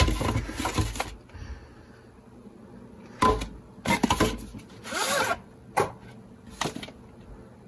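A cardboard VHS sleeve and its plastic cassette being handled: a rustle, a sharp knock about three seconds in as the box is set on the table, then rustling and scraping as the cassette is pulled out of the sleeve, and a click.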